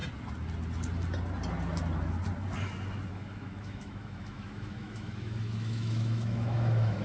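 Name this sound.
forge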